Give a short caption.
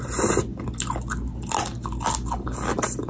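Close-miked eating of a seafood boil: chewing and biting with many small crunching clicks and wet mouth sounds.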